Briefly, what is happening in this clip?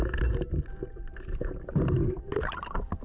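Water sloshing and gurgling close to the microphone, over a steady low rumble, with scattered clicks and knocks.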